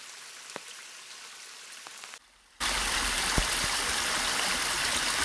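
A small shallow stream running steadily. At first it is faint with hiss. About two seconds in it cuts out briefly, then comes back much louder and fuller, as if a different microphone recorded it.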